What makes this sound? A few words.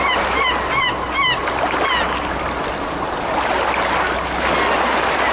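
seagull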